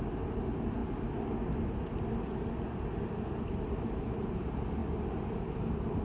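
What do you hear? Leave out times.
A train crossing a long railway bridge over the river: a steady low rumble.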